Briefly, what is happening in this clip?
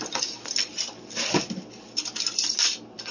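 Cleaning supplies and plastic storage baskets being handled and set down inside an under-sink kitchen cabinet.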